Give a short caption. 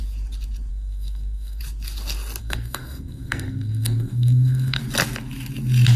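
Clear plastic sleeve around a fountain pen crinkling and rustling as gloved hands pick it up out of its presentation box.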